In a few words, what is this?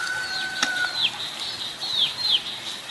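rooster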